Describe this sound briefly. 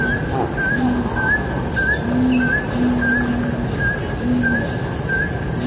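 Animal calls.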